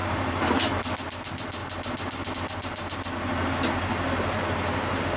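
Gas stove's spark igniter clicking rapidly, about seven clicks a second for a couple of seconds, then one last click, as the burner is lit. A steady hiss runs underneath.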